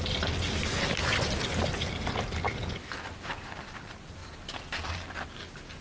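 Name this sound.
cutlery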